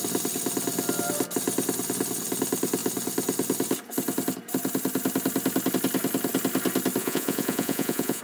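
Belt sander grinding a steel usuba kitchen knife blade, running with a fast, even pulsing that stops near the end.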